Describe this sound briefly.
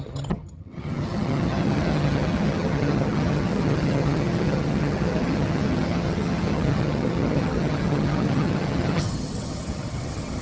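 Oxy-acetylene torch flame hissing as it preheats a cast-iron brake drum before tack welding.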